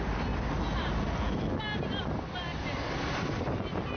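Wind buffeting the camera's microphone, a steady low rumble, with the chatter of a crowd of people talking behind it.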